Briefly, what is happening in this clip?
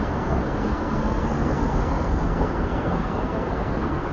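City street traffic noise: a steady rumble of passing road vehicles.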